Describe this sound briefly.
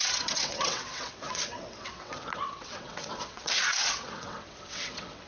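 A rag whipped and shaken while a Belgian Malinois puppy lunges and tugs at it on concrete.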